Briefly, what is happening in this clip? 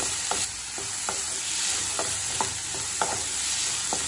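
Chopped vegetables and soaked moong dal sizzling in oil in a non-stick kadai while a spatula stirs them, with irregular clicks and scrapes of the spatula against the pan over a steady hiss.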